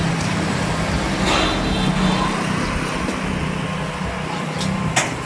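A motor vehicle engine idling steadily, with a sharp short knock about four and a half seconds in.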